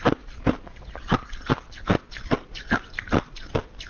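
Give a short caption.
Crushed ice being bitten and chewed in close-up.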